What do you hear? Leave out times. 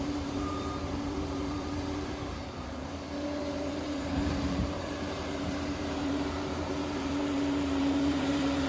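Liebherr 746 crawler dozer's diesel engine running under load with a steady whine as the machine works a bank of soil with its blade.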